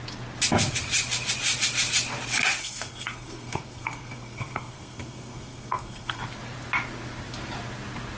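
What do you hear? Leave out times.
A wooden spoon stirring and clinking in a glass mug of thick chili seasoning sauce.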